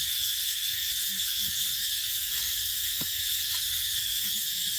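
Forest ambience: a steady high-pitched hiss, with a few faint soft ticks.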